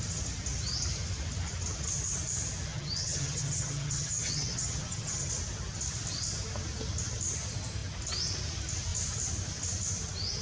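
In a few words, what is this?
animal calls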